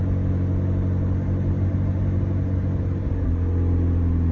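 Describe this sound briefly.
McLaren 720S twin-turbo V8 idling at the exhausts.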